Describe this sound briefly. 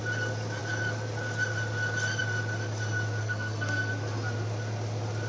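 Amusement-park train ride running: a steady low rumble, with a high squeal that comes and goes.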